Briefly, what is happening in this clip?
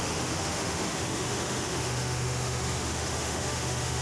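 River taxi boat's engine running steadily under way.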